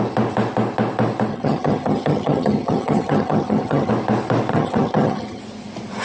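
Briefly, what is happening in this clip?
Chinese cleaver mincing garlic cloves on a cutting board.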